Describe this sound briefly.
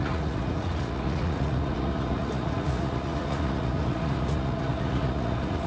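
Inside the cab of a moving EMD SD40-2 diesel locomotive: a steady engine drone with a whine, under wheel-on-rail rumble and scattered cab rattles and clicks.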